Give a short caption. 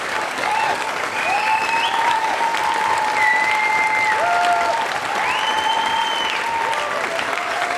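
Theatre audience applauding steadily, with scattered whoops and cheers rising over the clapping.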